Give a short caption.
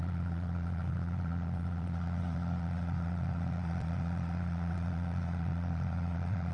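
New Holland 1545 combine harvester running steadily at work in a rice paddy, a constant low diesel drone.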